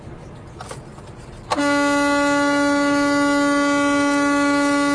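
Semi truck's horn sounded in one long, steady blast, starting about one and a half seconds in, over the cab's road noise.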